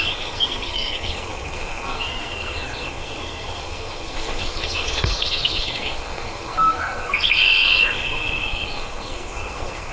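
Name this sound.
songbird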